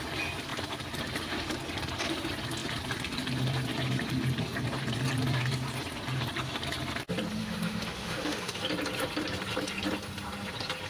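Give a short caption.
Thick meat curry bubbling and sputtering in a wok over a gas burner, while a spatula scrapes and clacks against the pan as it is stirred.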